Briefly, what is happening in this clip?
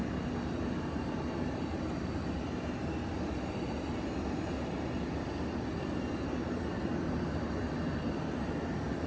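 Steady in-flight drone of a Boeing 737-800 heard inside its lavatory: engine and airflow noise.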